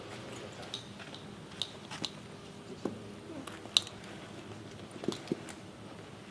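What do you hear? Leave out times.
A handful of small, sharp clicks and taps from a book and a handbag being handled on a library checkout counter, over a low steady room hum.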